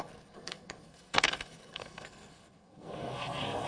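A brass key turned in a tram's exterior door lock, giving light clicks and then a sharp cluster of metallic clicks about one and a half seconds in. A steady hissing rush sets in about three seconds in as the door is worked.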